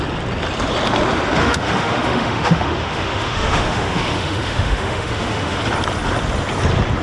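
Waves washing and breaking against the jetty rocks, a steady rushing noise, with wind buffeting the microphone.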